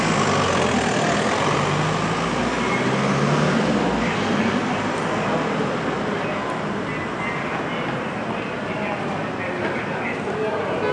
Zagreb, police leaving after the demonstrations - Center of town, near Varsavska
police vehicles leaving the demonstrations site (but still blocking access to the pedestrian zone in destruction)
City of Zagreb, Croatia